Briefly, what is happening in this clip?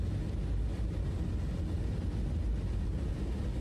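Steady low rumble of a vehicle under way, an even engine-and-motion noise that holds constant without breaks.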